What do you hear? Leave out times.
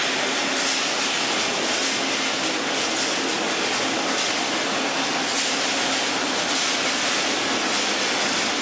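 Industrial machinery running continuously, a loud, steady mechanical clatter made of rapid fine clicks.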